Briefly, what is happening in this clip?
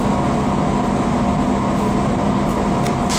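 Steady hum of a room air conditioner.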